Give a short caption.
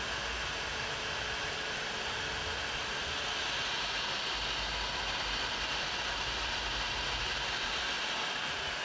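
Steady noise of a MiG-29 fighter in flight, from its twin turbofan engines and the airflow.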